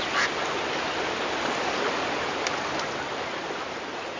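Steady rush of flowing water from a mill pond's dam spillway, fading out near the end.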